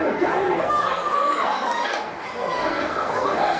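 Many voices shouting at once from a small football crowd and the players as an attack goes into the penalty area, overlapping with no single voice standing out.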